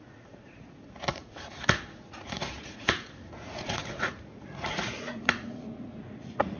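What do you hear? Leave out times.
Kitchen knife chopping a red onion on a wooden cutting board.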